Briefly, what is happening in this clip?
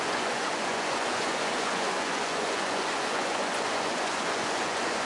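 Steady rushing of a river flowing over rocks.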